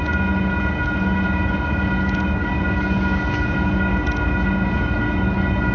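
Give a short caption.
Passenger train running: a steady low rumble.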